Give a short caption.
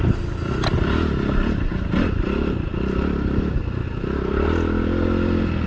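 Suzuki RMX450's single-cylinder four-stroke engine heard on board while riding, its pitch rising and falling with the throttle, with scattered clicks and knocks.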